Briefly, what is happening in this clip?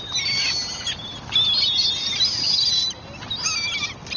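A large flock of birds calling continuously, with many short, high-pitched cries overlapping one another, as they gather over the water to feed on dead fish.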